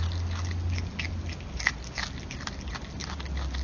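Common brushtail possum chewing a piece of raw carrot: faint, irregular crunches over a low steady hum.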